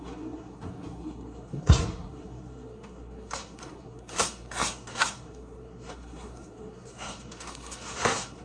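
Kitchen handling noises: one solid thump about one and a half seconds in, then a scatter of light knocks and rustles, as pot holders, an oven mitt and a foil-covered glass baking dish are handled on a countertop.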